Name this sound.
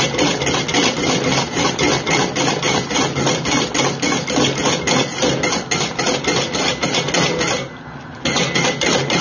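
stirring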